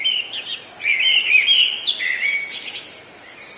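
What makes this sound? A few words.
songbird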